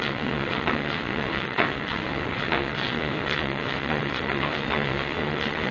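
Elliptical cross-trainer in use: a steady whir with a click or knock at each stride, a little under once a second.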